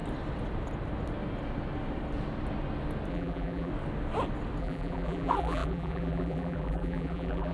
Ruzafa, Valencia, Valencia, España - Estación de Valencia